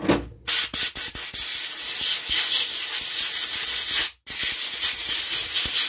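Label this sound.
spray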